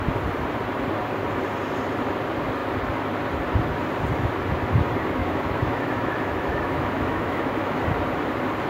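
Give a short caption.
Steady background hiss with scattered soft low bumps and rustles from hair being twisted and pinned into a bun close to the phone's microphone.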